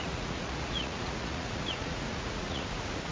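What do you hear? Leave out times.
A small bird calling faintly.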